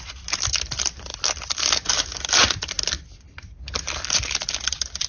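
Foil trading-card pack wrapper being torn open by hand, crackling and crinkling in fits and starts with a short pause a little past halfway. The pack does not rip cleanly.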